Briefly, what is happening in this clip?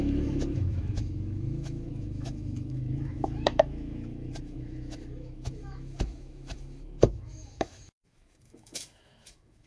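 A wooden pestle pounding in a stone mortar over a low rumble, with a few sharp knocks.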